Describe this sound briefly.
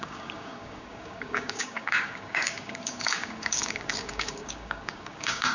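Small screws being driven into a plastic toy gearbox housing with a precision screwdriver.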